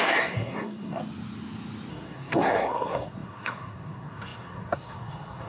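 Goalkeeping drill sounds: a short rush and thud of a keeper diving onto artificial turf, then a sharp ball strike about two and a half seconds in followed by a brief scuffle, with a couple of faint taps later.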